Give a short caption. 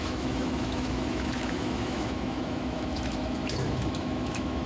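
Kitchen work sounds: liquid pouring and splashing, with a scattering of sharp knocks, over a steady mechanical hum.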